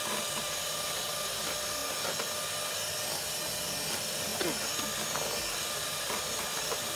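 Handheld electric mixer running steadily at high speed, its beaters whipping egg whites and lemon juice into meringue in a plastic container.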